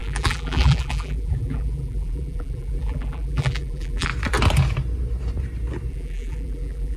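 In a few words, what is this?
binder pages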